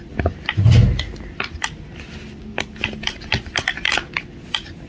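Bubbles of a rainbow silicone pop-it fidget toy being pressed, popping in quick irregular clicks, with a soft thump about a second in.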